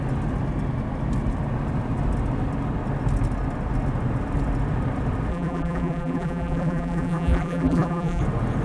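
Steady low rumble inside a running car's cabin.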